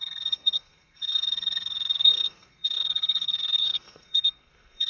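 Minelab Equinox 800 metal detector sounding a steady high-pitched target tone. It comes in repeated long beeps of a second or more, with two short blips between them, as the coil passes back and forth over a small target that is read as foil.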